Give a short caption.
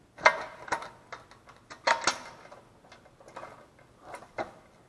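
Hands fitting the oil fill tube and its bolt onto a Honda GXV160 engine: scattered light clicks and taps of parts.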